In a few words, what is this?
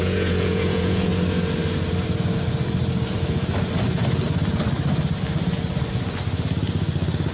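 engine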